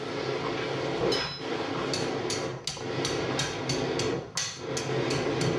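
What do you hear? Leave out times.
Coal forge fire roaring under its air blast.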